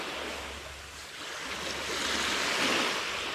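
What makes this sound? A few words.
waves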